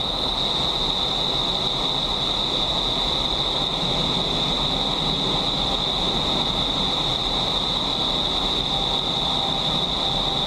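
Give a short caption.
Steady, loud rush of high-speed air in an iFLY vertical wind tunnel's flight chamber, the airflow blasting past the microphone, with a steady high-pitched whine on top.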